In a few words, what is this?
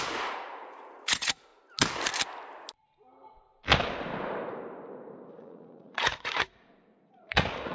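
shotgun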